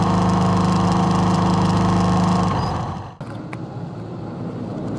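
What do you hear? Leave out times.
Farm machine engines running steadily in three separate clips.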